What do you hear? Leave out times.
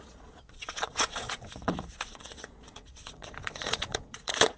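A small clear plastic bag crinkling and being pulled open by hand.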